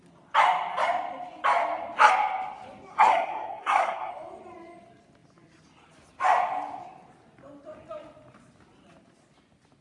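A small dog barking sharply: six barks in quick, uneven succession, then one more a couple of seconds later, each ringing on briefly in a large, echoing hall.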